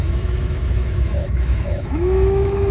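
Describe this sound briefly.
Electric motors of a Huina radio-controlled excavator whining as the boom and arm move: short whines that rise and fall.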